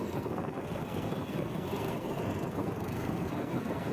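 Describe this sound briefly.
Steady rush of wind and road noise on a camera mounted on a moving bicycle's handlebars, with street motor traffic mixed in.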